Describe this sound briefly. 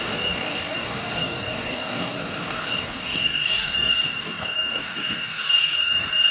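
Lockheed C-5 Galaxy's four turbofan engines at takeoff power during the takeoff roll.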